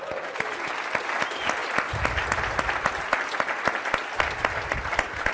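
Audience applauding: many hands clapping in a dense, steady patter that starts suddenly.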